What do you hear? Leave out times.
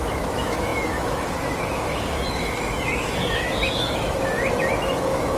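Small songbirds chirping faintly over a steady outdoor background hiss, with a faint steady hum underneath.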